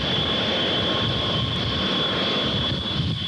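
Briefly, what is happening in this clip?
Douglas EA-3B Skywarrior jet engines running, a steady roar with a high whine.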